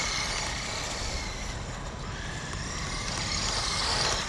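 WLtoys 12429 RC buggy's 550-class electric motor and drivetrain whining as the car drives on asphalt, over a steady hiss of tyre and road noise. The whine drops in pitch about halfway through and rises again near the end as the throttle changes.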